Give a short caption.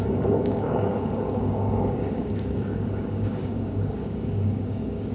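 Dense soundtrack of a projected video piece playing over a hall's speakers: a steady low rumble and hum layered with busy, scattered clicks.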